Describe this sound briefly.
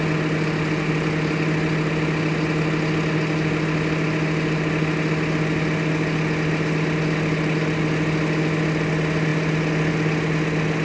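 A crane's engine running steadily at constant speed while it holds and lowers a heavy load.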